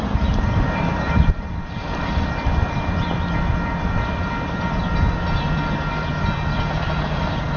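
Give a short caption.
Railroad grade-crossing warning ringing steadily as a train approaches, over the low drone of a diesel locomotive.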